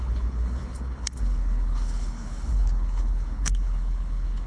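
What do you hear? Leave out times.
Wind buffeting the microphone: a low, uneven rumble that surges and drops in gusts.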